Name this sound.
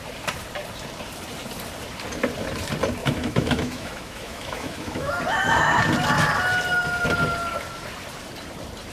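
rooster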